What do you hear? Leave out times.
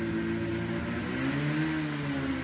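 Yamaha FZ6 S2's inline-four engine running through a LeoVince LV One Evo 2 slip-on exhaust with the catalytic converter removed, idling steadily just after a cold start.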